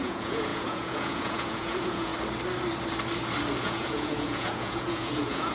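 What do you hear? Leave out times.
Arc welding on the steel floor of a dump truck bed.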